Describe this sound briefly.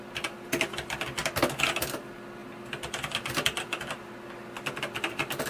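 Typing on mechanical keyboards.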